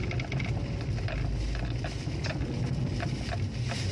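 A car driving slowly, heard from inside the cabin: a steady low engine and road rumble, with scattered light clicks and rattles.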